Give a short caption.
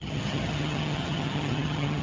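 Heavy diesel trucks, including a UD Quester and a Hino 500, and motorcycles passing on a busy road.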